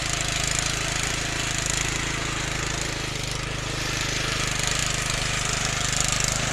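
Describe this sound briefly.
Honda FJ500 rotary tiller's single-cylinder four-stroke petrol engine running steadily under load, with its tines churning through dry, stony soil.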